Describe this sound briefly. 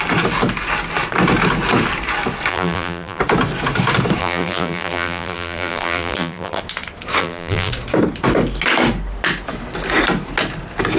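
Wood auger bit boring through plywood: a steady crackle of clicks as the bit's cutting edges shave the wood into curled chips.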